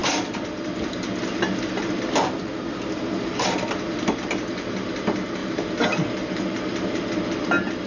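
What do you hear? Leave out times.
Steady hum of a shop machine's motor, with a few scattered sharp metallic clinks and knocks from metal parts being handled.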